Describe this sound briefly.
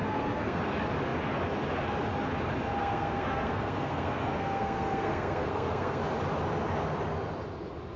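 Airbus A320-family airliner's jet engines at climb power, loud, with a whine slowly falling in pitch as it climbs away.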